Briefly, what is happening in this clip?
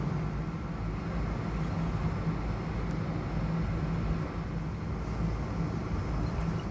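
Boeing 777-200ER jet engine heard from inside the cabin: a steady hum at taxi power.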